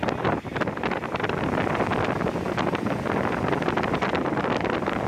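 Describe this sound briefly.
Strong wind buffeting the microphone: a loud, steady rush with many small crackles.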